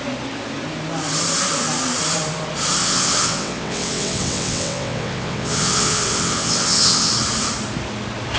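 Dental air-water syringe hissing in four bursts during root canal treatment, the last and loudest lasting about two seconds from roughly five and a half seconds in.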